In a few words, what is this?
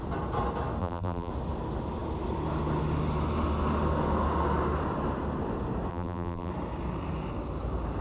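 truck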